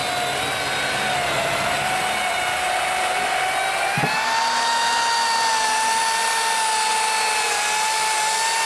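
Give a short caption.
A power tool's motor running with a high, steady whine.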